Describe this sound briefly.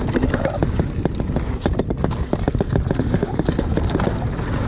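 Mountain bike descending a rough dirt trail: a dense run of irregular clattering knocks as the wheels and bike jolt over the loose, bumpy ground, over a steady low rumble of wind on the bike-mounted microphone.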